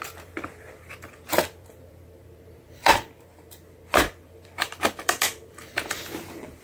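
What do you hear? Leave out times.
Gear on a duty belt being handled.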